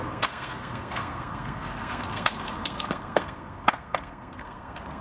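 Skateboard wheels rolling on concrete, then a string of sharp clacks and knocks as the board is popped and clatters away. The loudest knock comes about three and a half seconds in, as the skater bails into the bushes beside the handrail.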